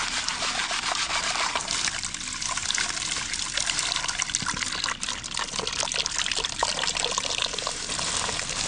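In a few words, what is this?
water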